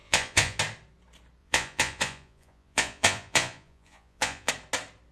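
Batter-filled muffin moulds tapped down against the baking tray: sharp knocks in four quick sets of three, a normal step to settle the batter and knock out air bubbles before baking.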